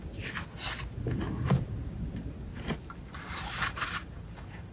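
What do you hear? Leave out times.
Stiff pages of a hardcover photobook album being opened and leafed through.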